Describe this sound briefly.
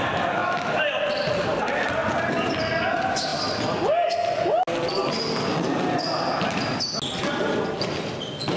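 Live indoor basketball play: a basketball bouncing on the gym floor amid players' shouts and calls, echoing in a large hall.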